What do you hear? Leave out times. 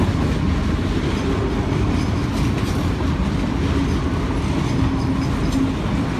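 Freight train of autorack cars rolling past at steady speed: a continuous rumble of steel wheels on rail with rhythmic clacking over the rail joints.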